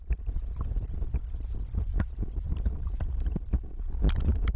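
Water heard through a submerged camcorder: a loud, muffled low rumble with scattered clicks and knocks, the sharpest few about four seconds in.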